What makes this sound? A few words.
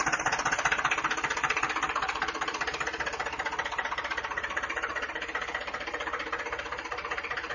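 engine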